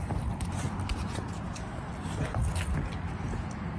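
Phone handling noise and footsteps as a person moves about with the phone in hand: a steady low rumble with scattered small knocks and one louder thump about two and a half seconds in.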